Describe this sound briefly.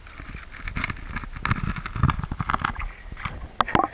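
Handling noise on an underwater camera.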